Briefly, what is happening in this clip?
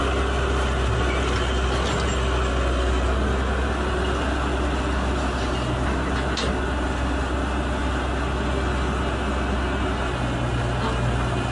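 Heavy diesel engines of an excavator and dump truck running with a steady deep drone, with a few short knocks.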